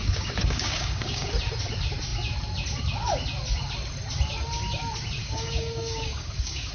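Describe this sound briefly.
Outdoor countryside ambience: a steady high-pitched insect drone with a few short bird calls over a low background rumble.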